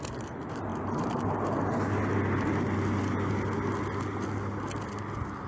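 A motor vehicle passing close by: its tyre and engine noise swells to a peak about two and a half seconds in, then slowly fades, with a steady low engine hum underneath.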